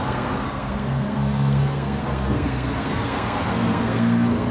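Steady rumbling noise with a low droning hum that shifts pitch now and then, like engine or traffic noise.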